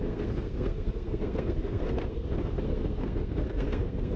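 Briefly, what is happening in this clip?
Steady wind buffeting the microphone on a Honda ADV 150 scooter riding at road speed, with the scooter's running noise underneath.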